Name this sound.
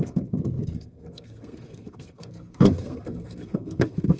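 boat hull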